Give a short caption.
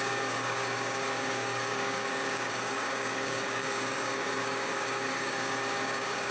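Metal lathe running during keyway cutting: a steady mechanical whir with a low hum, unbroken and without separate strokes.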